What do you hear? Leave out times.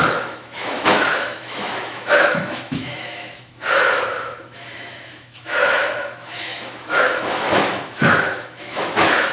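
A woman breathing hard and rhythmically while lifting.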